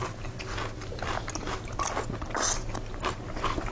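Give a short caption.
Close-miked eating of pasta.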